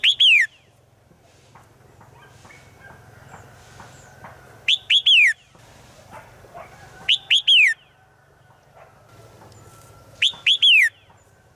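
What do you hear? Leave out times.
Red-whiskered bulbul calling.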